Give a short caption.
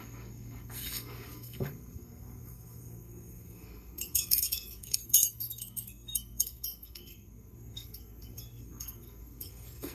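Handmade glass wind chimes, rings of glass hung on copper wire, clinking against one another as they sway.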